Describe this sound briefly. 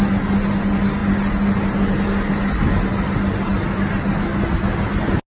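A steady mechanical hum.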